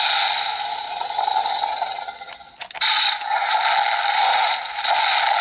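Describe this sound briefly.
Mattel Jurassic World Roarivores Baryonyx toy playing its recorded dinosaur roars through its small built-in speaker, one after another.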